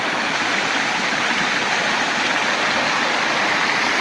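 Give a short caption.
Shallow rocky stream rushing steadily over and between boulders.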